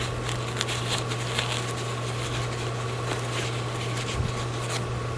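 Light scratchy rustling and handling of paper as a filter is fitted into a paper-towel face mask, with a few soft knocks, over a steady low hum.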